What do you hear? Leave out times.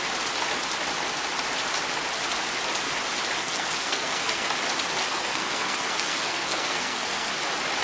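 Heavy rain falling on pavement awash with water.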